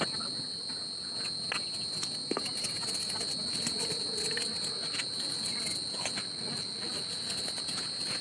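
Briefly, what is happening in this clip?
Knife shaving and splitting thin bamboo sticks: a few sharp cracks early on.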